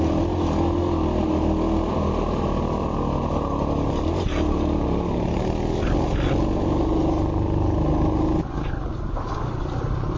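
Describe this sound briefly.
Aveta Ranger Max off-road motorcycle's engine running as it is ridden along a trail, its pitch rising and falling with the throttle.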